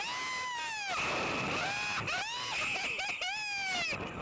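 Riders on a slingshot reverse-bungee ride screaming as they are launched skyward. Several long, loud screams rise and fall in pitch.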